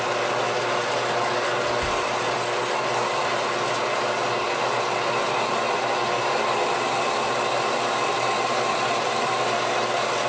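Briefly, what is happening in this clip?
Band saw running and its blade cutting through a brass bar with a steady, loud rasp.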